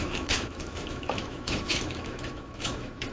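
Welch's fruit roll being unrolled and peeled from its backing sheet: a run of irregular short crinkles and crackles.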